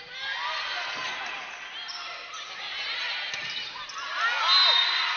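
A volleyball rally: the ball being struck and hitting the court, under many overlapping voices of players and spectators calling out, which grow louder about four and a half seconds in.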